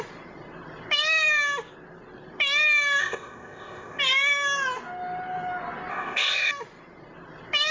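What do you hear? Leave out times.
Domestic cat meowing over and over.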